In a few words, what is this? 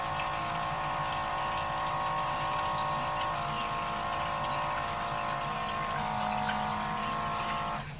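drone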